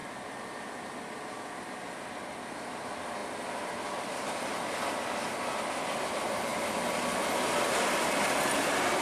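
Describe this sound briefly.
ČD class 754 'Nurek' diesel-electric locomotive hauling a passenger train as it comes into the station. The sound fades in and grows steadily louder as the locomotive draws near and runs alongside, with thin squealing tones over the rumble.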